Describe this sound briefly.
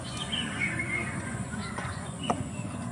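Outdoor background of low voices and faint high chirps like small birds.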